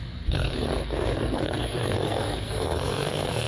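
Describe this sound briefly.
A person making long, rasping fake fart noises.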